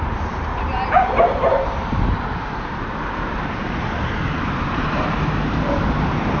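Dogs barking and yipping a few times, about a second in, over a steady low rumble of street noise.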